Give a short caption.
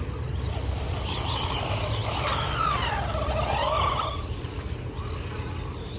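Wltoys 144001 RC car's electric motor whining.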